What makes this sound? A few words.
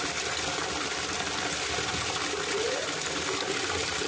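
pouring water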